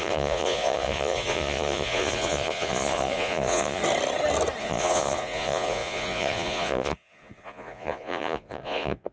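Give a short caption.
Electric mixer running steadily while it mixes cookie dough.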